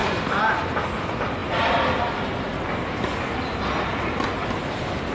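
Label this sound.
tennis ball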